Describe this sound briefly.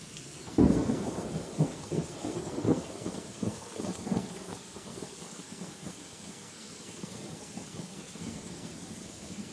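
Thunder rolling over steady rain.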